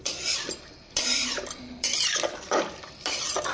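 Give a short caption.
A long steel spoon stirring a pot of rice and boiling water in a metal pressure cooker, scraping and clinking against the pot's sides and bottom in irregular strokes.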